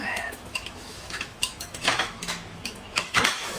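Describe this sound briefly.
Metal spoons clinking and scraping against glass cups as corn soup is eaten, in irregular short clicks, with noodles being slurped from a bowl.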